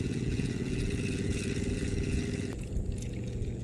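KastKing Valiant Eagle baitcasting reel being cranked to retrieve line: a steady whir of the reel's gears that stops suddenly a little under three seconds in.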